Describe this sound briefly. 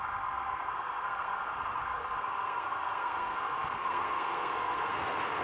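ALe 582 electric multiple unit running along the line toward and past the trackside, with a steady whine from the train and a repeated clicking of its wheels over the rail joints.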